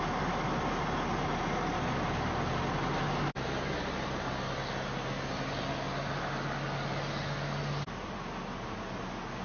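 Road vehicle noise: a steady rumble of engine and tyres, with a low steady hum in the middle stretch, broken off sharply about three seconds in and again about seven and a half seconds in.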